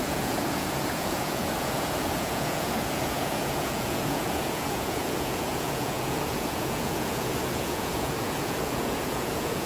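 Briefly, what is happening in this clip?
Small waterfall on a mountain stream: a steady rush of water pouring over rocks.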